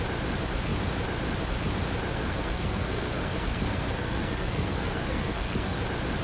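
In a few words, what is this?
ambient noise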